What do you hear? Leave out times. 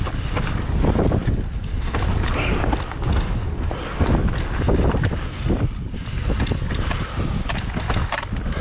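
Mountain bike running down a rough dirt trail: tyres rumbling over the ground, with frequent knocks and rattles from the bike and wind buffeting the microphone.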